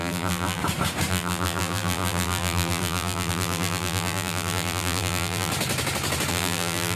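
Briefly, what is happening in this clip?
Sawmill engine running steadily with a fast, even pulse.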